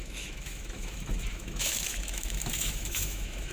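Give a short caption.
Truck engine running at idle, a steady low rumble.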